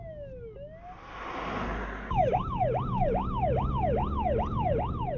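Police car siren: a slow wail gliding down in pitch, a rushing whoosh that swells and fades, then a fast, regular up-and-down yelp about halfway through, which is the loudest part.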